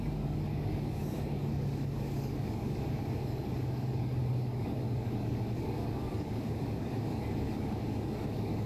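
Inside the cabin of a Boeing 767-400ER: the steady noise of its GE CF6-80C2 turbofan engines and rushing air, with a low hum that dips a little in pitch a few seconds in.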